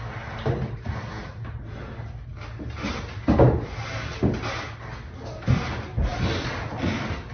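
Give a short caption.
A person moving about on a concrete floor: scattered footsteps and short knocks.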